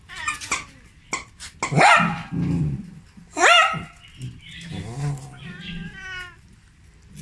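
Havanese dogs and a long-haired cat play-fighting: short clicks and scuffles, two loud, sharp, rising yelps about one and a half and three and a half seconds in, and a drawn-out whine around five and a half seconds in.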